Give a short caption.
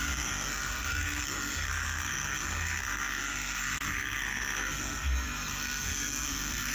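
Electric hair clippers running with a steady buzz as they cut short hair close to the scalp.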